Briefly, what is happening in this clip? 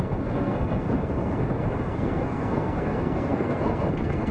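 Wind rushing over the microphone and a Yamaha R15 V3's single-cylinder engine running at road speed in traffic.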